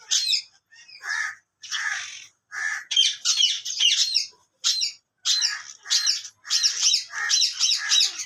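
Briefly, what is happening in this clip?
A pair of Alexandrine parakeets squawking and chattering in rapid, near-continuous runs of short, high calls, with brief pauses.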